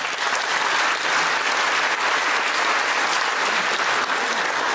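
An audience applauding: a dense, steady patter of many hands clapping that starts suddenly.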